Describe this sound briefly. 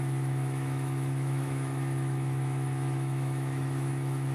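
Boat's outboard motor running steadily under way.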